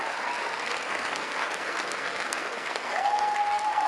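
Audience applauding steadily. A long held high note rises over the clapping twice in the second half.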